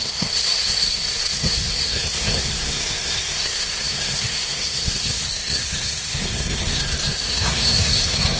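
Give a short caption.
Electric radio-controlled helicopter (Hurricane 500) lifting off and flying, with a steady high-pitched whine from its motor and rotor.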